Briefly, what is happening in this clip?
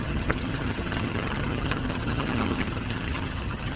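Mountain bike riding over a dirt trail, with wind rumbling on the microphone and scattered short ticks and rattles from the bike and tyres.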